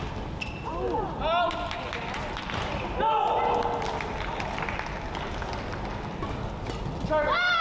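Badminton rally: sharp clicks of rackets striking the shuttlecock, with bursts of shoe squeaks on the court mat about half a second in, midway and near the end, over steady arena background noise.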